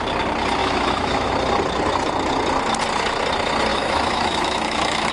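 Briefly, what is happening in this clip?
Volvo FH12 420's 12-litre straight-six diesel engine idling steadily, heard close up in the open engine bay.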